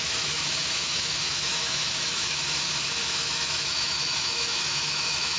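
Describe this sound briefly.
IAE V2500 turbofan engine of an Airbus A320-family jet running as the aircraft taxis in: a steady rush of air with a high, steady whine above it.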